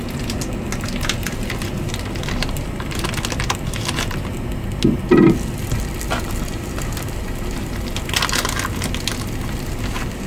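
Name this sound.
frying pan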